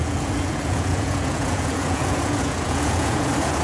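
Monster truck engine running steadily without revving, a low drone over the noise of the arena.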